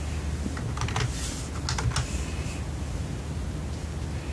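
A few short, sharp clicks, like keys being pressed: a small cluster about a second in, then two crisp clicks about two seconds in, over faint room noise.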